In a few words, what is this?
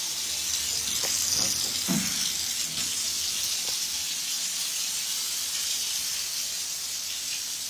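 hiss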